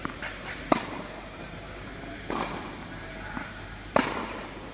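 Tennis ball struck with a racket on forehands: two sharp pops about three seconds apart, about a second in and just after four seconds. Lighter knocks of balls bouncing on the court come in between, ringing a little in the hall.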